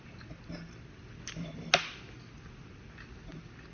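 A person chewing food close to the microphone, with small mouth clicks throughout. Two sharp clicks come about one and a half and two seconds in, the second the loudest, with a short ring after it.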